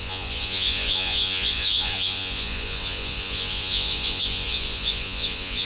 桃米巷, 南投縣埔里鎮 - Birdsong
Birdsong
Binaural recordings
Sony PCM D100+ Soundman OKM II
30 April 2015, 06:27